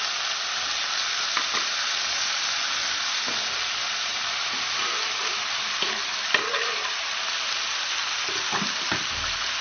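Oil and spices sizzling steadily in a pan, a constant hiss, with a few sharp clicks and knocks as chopped tomatoes are scraped off a wooden cutting board into the pan.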